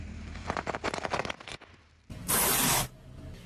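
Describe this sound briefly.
A car tyre rolling over and crushing small objects: a run of clicks and cracks.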